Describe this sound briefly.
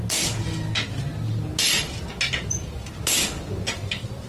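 Hand forging of red-hot leaf-spring steel on an anvil.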